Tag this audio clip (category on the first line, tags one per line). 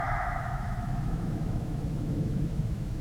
Soundscapes > Nature
data-to-sound
natural-soundscape
phenological-recording
modified-soundscape
field-recording